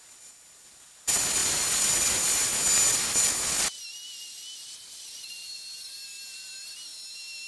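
Oscillating spindle sander running loud for about two and a half seconds as a plywood template is sanded against its sleeve, starting and stopping abruptly. It is followed by a quieter, wavering high whine.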